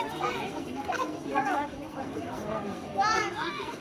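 Many schoolgirls' voices talking and calling out at once, with one loud, high-pitched shout a little over three seconds in.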